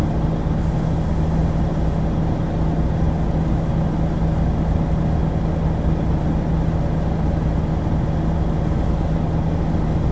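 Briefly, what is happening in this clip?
MAN Lion's City G articulated bus with a ZF Ecolife automatic gearbox.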